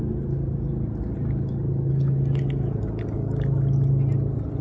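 A distant engine's steady low drone, with faint scattered ticks over it.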